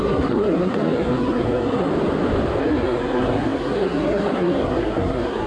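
Ocean surf breaking and washing over shore rocks, a steady rushing noise, with wind buffeting the microphone as a low, uneven rumble.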